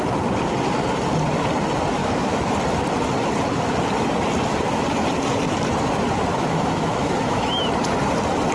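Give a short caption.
Ganges River rushing past in a steady wash of fast-flowing, choppy water.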